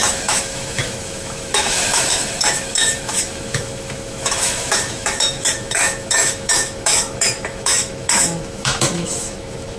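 A spoon stirring in a cooking pot, clinking against its sides in a quick, fairly regular run of clicks that stops about a second before the end.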